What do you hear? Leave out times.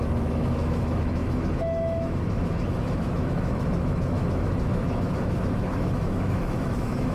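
Opel Astra Coupe Bertone Edition's 2-litre engine running steadily with tyre and road noise, heard from inside the cabin while driving.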